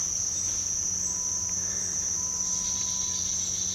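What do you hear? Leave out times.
Steady, high-pitched chorus of crickets and other insects trilling without pause. Shorter, intermittent insect calls come and go over it.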